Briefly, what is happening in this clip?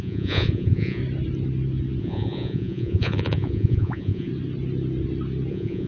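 Steady low drone of a large fishing boat's engine passing by, with a few faint knocks and rustles.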